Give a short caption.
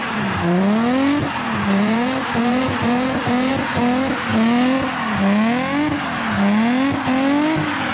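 Infiniti G35's V6 through a Tomei exhaust, revved hard while the car drifts in circles on wet asphalt.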